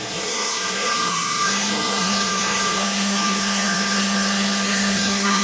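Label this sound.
fan motor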